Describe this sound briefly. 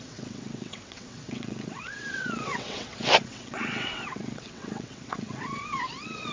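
A calico mother cat purring steadily and rhythmically while in labour.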